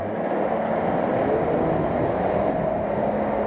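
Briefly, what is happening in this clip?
Nissan Patrol's engine revving hard as the 4x4 drives through a muddy water-filled rut, its pitch rising and falling with the throttle.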